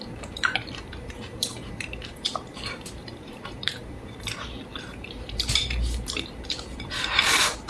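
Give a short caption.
Close-miked eating: chewing and wet mouth sounds as spicy squid and greens are eaten, with frequent small clicks of wooden chopsticks against the bowl.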